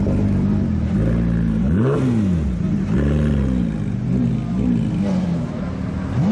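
Supercar engines idling and revving in short blips as a Porsche 911 GT3 pulls out, with a sharp, fast-rising rev near the end.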